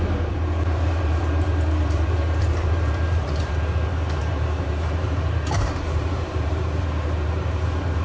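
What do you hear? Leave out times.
A steady low hum fills the small tiled bathroom.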